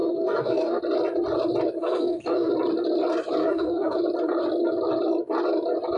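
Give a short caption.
A steady, rough mechanical drone, like a machine running continuously, with frequent small clicks and knocks over it.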